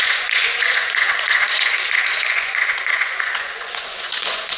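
Table tennis balls clicking and pinging in a steady run of light bounces. About three and a half seconds in, a rally starts, with sharper clicks of bat strikes and table bounces.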